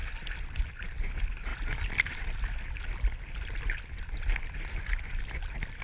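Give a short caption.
Choppy lake water sloshing and splashing against a swimming Labrador retriever and the camera strapped to its vest, over a steady low rumble.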